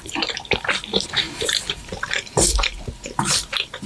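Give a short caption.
Close-miked eating of creamy fettuccine alfredo.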